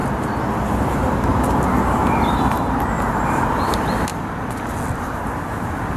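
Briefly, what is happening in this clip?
Steady outdoor background noise of road traffic, with a few faint short chirps.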